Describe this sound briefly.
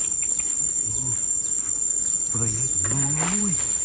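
Insects droning steadily in a high-pitched, unbroken tone, with birds chirping short calls on and off.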